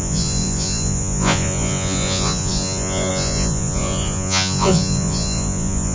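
A steady, faint, high-pitched chorus of insects chirring, with a couple of faint sharp clicks.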